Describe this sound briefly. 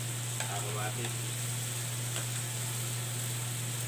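Chicken and vegetables sizzling in an aluminium wok while a metal spoon stirs them, with frequent sharp clicks and scrapes of the spoon against the pan. A steady low hum runs underneath.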